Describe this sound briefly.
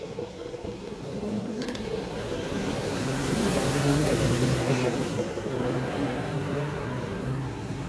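A road vehicle passes close by.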